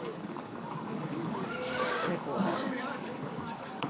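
A horse's hooves clip-clopping on an asphalt road as it walks, with a horse whinnying about two seconds in.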